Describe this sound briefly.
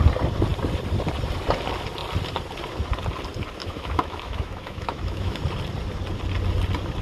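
Footsteps through grass and gravel, with irregular ticks and rustles.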